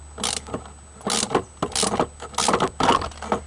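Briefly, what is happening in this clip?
A steel socket wrench and an adjustable spanner clink and clank against the nuts and bolt of a rusty sidecar suspension unit as the nuts are worked loose. The clicks and knocks come irregularly, some in quick clusters.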